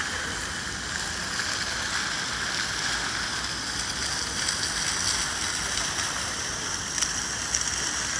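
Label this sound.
fountain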